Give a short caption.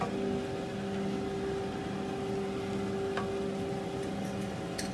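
Mutton pieces, chopped onions and spices sizzling in a non-stick frying pan while being stirred and turned with a wooden slotted spatula, with a handful of light clicks of the spatula against the pan.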